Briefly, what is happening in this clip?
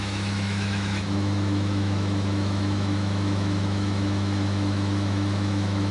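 Belt grinder running with a steady electric-motor hum while a steel sabre blade is ground on it to cut the edge bevel.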